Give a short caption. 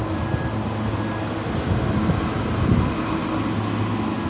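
Trenitalia regional train running along the platform, its coaches rolling by with a steady wheel-on-rail rumble and a low hum.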